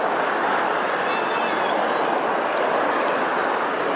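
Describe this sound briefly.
Steady rush of moving water.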